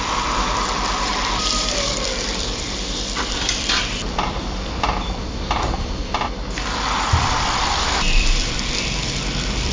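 Corn dogs, sausages in cornmeal batter, deep-frying in a pot of hot oil: a steady sizzle and crackle that swells and eases, with a few sharp clicks around the middle.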